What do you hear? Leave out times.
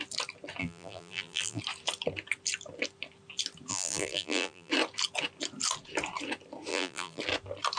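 Close-up chewing and lip-smacking on braised pig's trotters: a dense, irregular run of wet clicks and smacks of mouth and teeth working the sticky skin, tendon and small bones.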